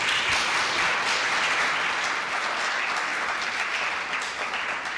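Audience applauding, starting at once and tapering off near the end.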